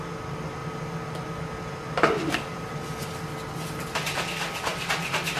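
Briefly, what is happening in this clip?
Plastic protein shaker bottle.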